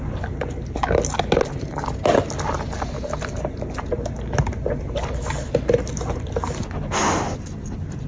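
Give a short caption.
A golden retriever rooting through a fleece snuffle mat, crunching kibble and rustling the fabric strips in scattered, irregular bursts.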